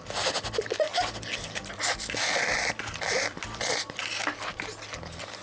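Eating sounds: irregular chewing and bites with scattered small clicks.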